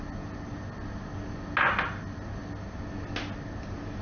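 One sharp clink of kitchenware nearly two seconds in, and a lighter tick about a second and a half later, over a faint steady hum.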